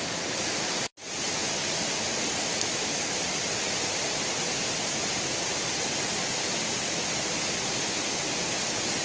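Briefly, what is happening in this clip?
Steady rushing of a fast, rocky river.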